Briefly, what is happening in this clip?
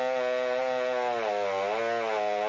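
Modified Stihl MS661 two-stroke chainsaw ripping lengthwise through a log in a chainsaw mill at full throttle.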